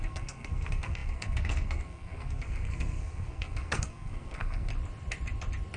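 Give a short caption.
Typing on a computer keyboard: a run of irregular keystroke clicks, with bursts of quick keystrokes and short pauses, over a steady low hum.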